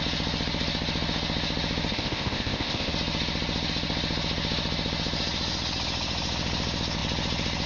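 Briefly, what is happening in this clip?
Large table-mounted circular saw running steadily, its blade sawing lengthwise through jackfruit-wood slabs, with the pitch and hiss shifting as the cut loads and eases.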